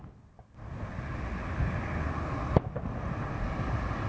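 Fireworks shells bursting overhead: a sharp bang at the start, after which the sound dips for a moment, then a second sharp bang just under three seconds in, over a steady low rumble.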